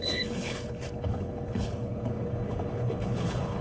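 Handling noise as a plastic food dehydrator is picked up and set down on a table: a brief rustle near the start, then a couple of sharp knocks a little over a second in, over a steady low hum.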